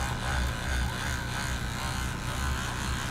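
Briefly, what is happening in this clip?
Battery electric toothbrush buzzing steadily as it scrubs a plastic miniature under water, brushing off BioStrip 20 paint stripper and the softened old paint.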